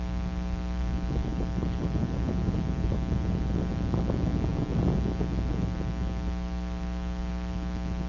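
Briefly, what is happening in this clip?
Steady electrical hum in the nest camera's audio, a stack of even tones over a faint hiss.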